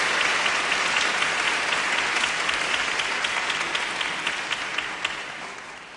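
Audience applauding: a dense patter of many hands clapping, fading away over the last second or so.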